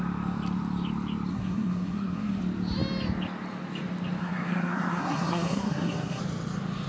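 A motor vehicle's engine drone, steady and low, swelling a little about halfway through, with short high bird chirps over it.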